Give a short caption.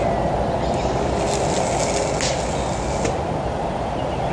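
Steady low background noise of the open air.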